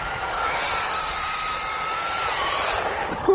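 Brushless electric motor of a Traxxas Rustler 4x4 RC truck whining at a steady high pitch as it drives on asphalt, then dropping away about three seconds in as it slows. A person's voice breaks in briefly and loudly just before the end.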